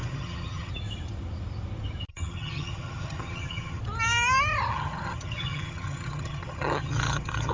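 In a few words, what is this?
cat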